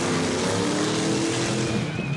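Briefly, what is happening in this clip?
Demolition derby cars' engines revving and running in the arena.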